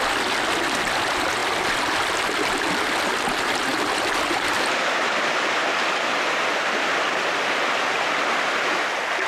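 A shallow trout brook runs over rocks in a riffle with a steady rush of water. About four and a half seconds in, the sound turns a little duller, with less hiss at the top.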